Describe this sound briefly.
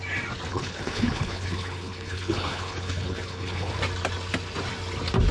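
Sharp knocks and handling sounds as a gag grouper is set down on a plastic measuring board on the fiberglass deck of a boat.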